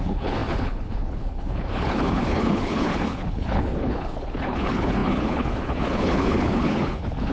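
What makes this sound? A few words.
snowboard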